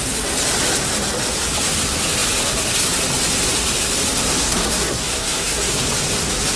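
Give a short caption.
Ride noise from an open passenger car of a narrow-gauge steam train under way: a steady, loud rumble and rattle of the train running on the rails.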